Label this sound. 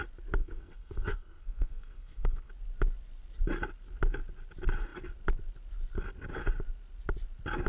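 whistle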